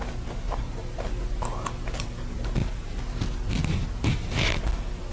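Close-miked eating sounds of a shell macaron: small crackles of its crisp shell and soft mouth clicks, with one louder crunchy bite a little over four seconds in.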